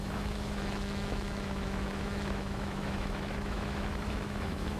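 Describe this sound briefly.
Steady propeller-and-motor drone of a low-flying camera aircraft, its pitch wavering slightly, with wind noise on the microphone.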